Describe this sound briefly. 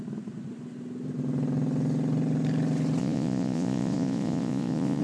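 Honda Shadow V-twin motorcycle engine running under way.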